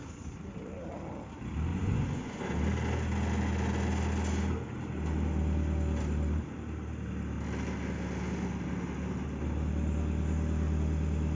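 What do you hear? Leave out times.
Diesel engine of an Escorts pick-and-carry hydraulic crane running while the crane handles a load on its hook.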